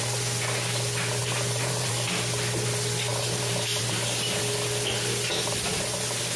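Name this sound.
room hum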